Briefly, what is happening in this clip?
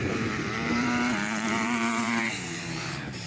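Motocross dirt bike engines revving through the gears as the bikes are ridden around the track.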